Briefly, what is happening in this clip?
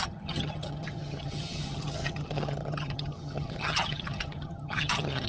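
Handling noises of a thornback ray being unhooked on a kayak: scattered short clicks, rubs and wet sloshing as a tool works at a deeply swallowed hook in its mouth, over a steady low hum.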